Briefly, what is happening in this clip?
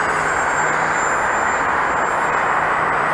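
Electric motor and propeller of a TowerHobby CraZe flying wing on a 4S battery, heard in flight at a distance as a faint whine over a steady rushing noise.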